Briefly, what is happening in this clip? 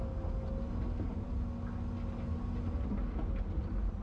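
Excavator's diesel engine and hydraulics running steadily under working load, heard from inside the cab: a low rumble with a steady whine over it and a few faint knocks.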